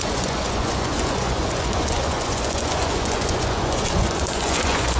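Birch bark torch burning, its flames crackling with frequent small pops over a steady low rush.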